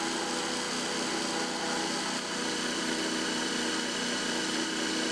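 DeWalt cordless driver running steadily under heavy load as a spear-point multi-purpose drill bit, wetted with water, bores into hard porcelain tile. The steady motor whine holds constant, with the bit grinding through the tile.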